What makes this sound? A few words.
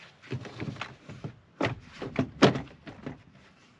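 power drill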